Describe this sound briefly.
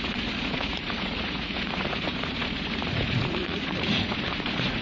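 Hail pattering steadily on the boat, a dense hiss of small ticks.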